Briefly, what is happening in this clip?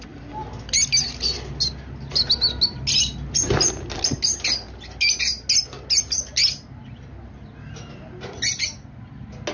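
A group of rosy-faced (peach-faced) lovebirds chattering: fast, irregular runs of short, high-pitched chirps with brief pauses between them.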